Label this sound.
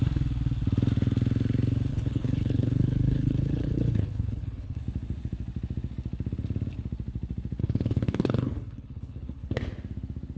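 motorcycle engine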